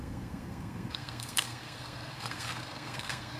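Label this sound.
pouring water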